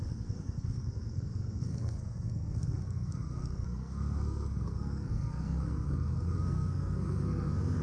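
Motorcycle engine running at low revs, a steady low rumble that grows a little louder about halfway through.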